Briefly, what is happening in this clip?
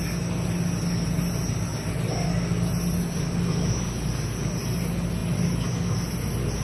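Steady low hum with an even hiss over it: background room noise, with no distinct events.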